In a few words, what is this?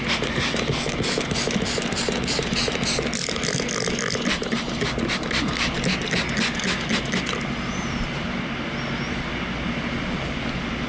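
spray bottle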